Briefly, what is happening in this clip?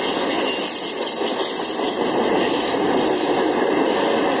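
Loaded railroad flatcars of a freight train rolling steadily past, with wheels rumbling and rattling on the rails. Short high-pitched wheel squeals come and go throughout.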